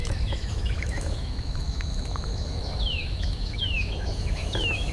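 Evening waterside ambience: insects trill steadily at a high pitch, and a bird gives three short falling calls about a second apart in the second half. A few faint clicks come from handling the fish and line.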